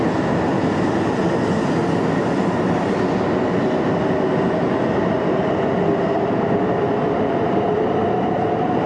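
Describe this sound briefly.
E2 series Shinkansen train pulling out and accelerating past the platform: a steady loud rush of wheels and running gear.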